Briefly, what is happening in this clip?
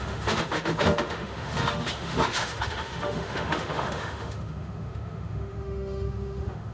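Large tracked excavator's diesel engine running steadily while its bucket digs into broken cinder-block and concrete rubble.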